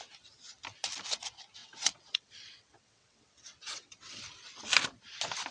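A paper page of a book being turned by hand, rustling and crackling in two bouts with a few sharp clicks, the loudest crackle about four and a half seconds in.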